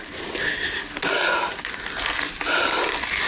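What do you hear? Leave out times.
A cyclist breathing hard while pedalling up a steep climb.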